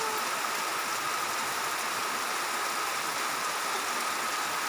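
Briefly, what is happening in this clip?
Heavy typhoon downpour falling steadily, with rainwater streaming off a thatched roof edge and splashing onto a flooded path.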